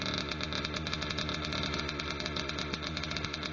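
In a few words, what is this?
RC car engine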